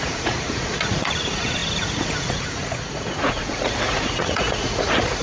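Two sharp clicks a little over half a second in, then footsteps on grass and stubble, irregular soft steps and rustles starting about halfway through.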